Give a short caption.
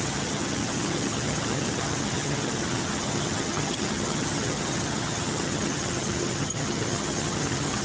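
River rapids rushing over boulders, a steady, unbroken noise of water.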